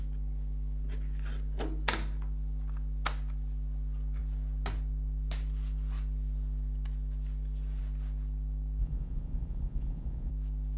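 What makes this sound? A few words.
CD case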